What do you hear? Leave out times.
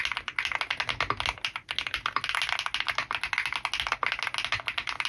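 Fast continuous typing on an Owlab Mr.Suit mechanical keyboard fitted with KTT FBB F1 switches lubed with Krytox 205g0, GMK Serenity keycaps and EPT plate foam: a dense run of keystrokes, with a few brief pauses.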